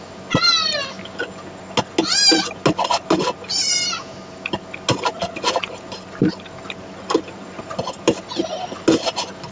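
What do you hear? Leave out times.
Domestic cats meowing faintly and repeatedly.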